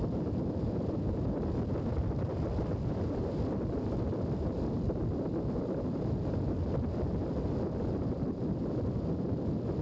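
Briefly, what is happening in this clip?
Steady wind rumble on a helmet-mounted camera's microphone while riding, with a Junak M12 Vintage 125 cc motorcycle's engine running steadily underneath it.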